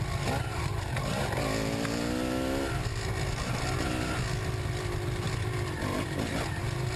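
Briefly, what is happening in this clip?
Kawasaki KX250 dirt bike engine running hard on a trail ride, its pitch rising and falling again and again as the throttle is opened and chopped, under a heavy low rumble.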